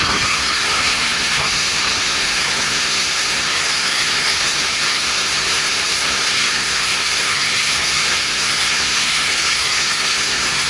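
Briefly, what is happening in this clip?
Kubota ANR460 combine harvester running steadily under load as it cuts lodged rice: a dense engine and machinery din with a steady high whine.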